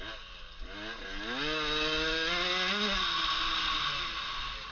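Motocross bike engine revving hard under acceleration, heard from the rider's helmet camera. Its pitch climbs in two steps from about a second in, peaks around three seconds in, then drops as the throttle closes.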